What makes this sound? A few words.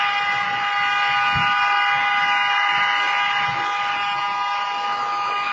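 car horn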